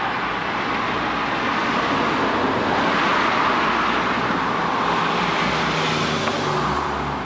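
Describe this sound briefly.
A car engine revving hard as the car pulls away, its pitch rising and falling repeatedly.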